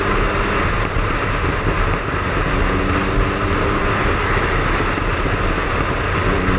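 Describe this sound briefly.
Triumph Speed Triple's three-cylinder engine accelerating.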